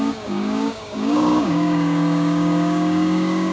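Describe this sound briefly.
The engine of a Hemi-swapped Toyota Corolla revving hard during a burnout.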